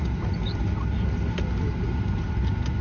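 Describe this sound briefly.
Steady cabin noise inside a Boeing 737-800 as it is pushed back from the gate: a dense low rumble with a faint steady whine above it, and a few light clicks.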